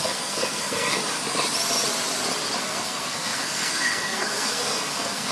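Steady outdoor background noise, like distant traffic, with a few faint short sounds; no barking is heard.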